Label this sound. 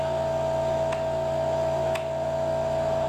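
machine hum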